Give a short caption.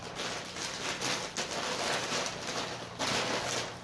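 Crumpled packing paper rustling and crackling as hands unwrap a toy train piece, in a steady run of small crinkles.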